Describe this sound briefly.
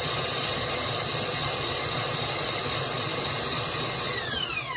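Tilt-head stand mixer motor running on high speed beating cake batter, a steady high whine.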